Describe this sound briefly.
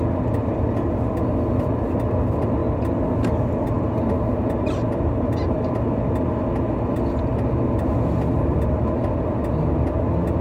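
A heavy vehicle's engine running steadily, with a few faint sharp clicks here and there.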